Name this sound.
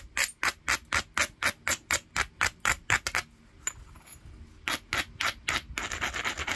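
stone abrading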